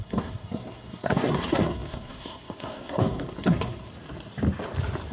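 Irregular hollow knocks and thumps, several of them sharp and loud, over light rustling: footsteps and handling of picked mangoes on a rooftop close to the microphone.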